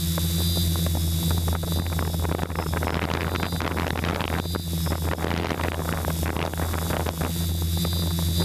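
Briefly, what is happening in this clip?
A 550mm quadcopter's brushless motors and propellers droning steadily as it climbs, heard through the GoPro mounted on it, with a high motor whine that wavers in pitch. Gusts of wind noise on the microphone break in now and then.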